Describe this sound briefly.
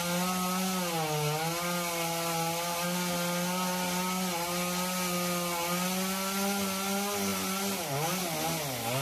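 Gasoline chainsaw cutting through a thick branch of a big sộp fig tree.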